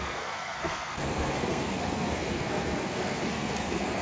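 Steady rushing noise, even across high and low pitches and without any clear rhythm or pitch.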